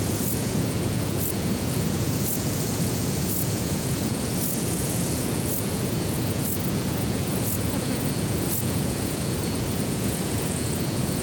Sigale, Frankreich - Boulevard du Cross, Alpes-Maritimes - Life in a meadow, some cars passing by
Boulevard du Cross, Alpes-Maritimes - Life in a meadow, some cars passing by.
[Hi-MD-recorder Sony MZ-NH900, Beyerdynamic MCE 82]